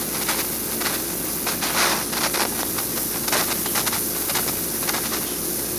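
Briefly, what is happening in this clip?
Oxy-acetylene torch flame hissing steadily as steel plates are welded with filler rod.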